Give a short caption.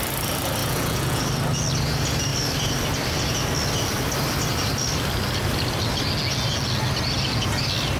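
Steady road traffic: vehicle engines running.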